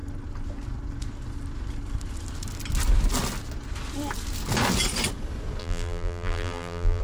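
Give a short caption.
An aluminium dinghy being retrieved onto its trailer and towed up a boat ramp: a vehicle engine runs under scattered knocks and rattles of the hull and gear.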